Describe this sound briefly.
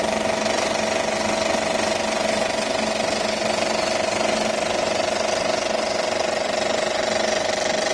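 Machinery in a 35mm film projection room running steadily, with a hum made of several held tones.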